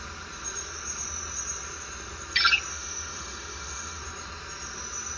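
Steady high-pitched chirring over a low hum, with one short blip about two and a half seconds in.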